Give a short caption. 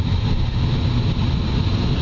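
Vehicle engine running, heard from inside the cabin as a steady low rumble, with a faint steady high whine above it.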